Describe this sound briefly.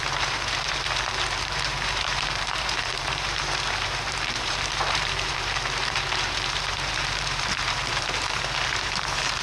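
Large wooden building burning fully involved: dense crackling and popping over a steady hiss.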